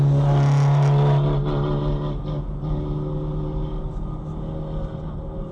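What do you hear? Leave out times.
Car engine and road noise.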